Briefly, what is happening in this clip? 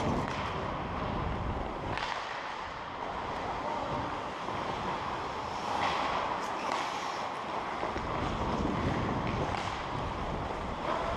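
Ice hockey skate blades gliding and scraping on the ice, close to a helmet-mounted camera, with sharp clacks of sticks and puck scattered through it.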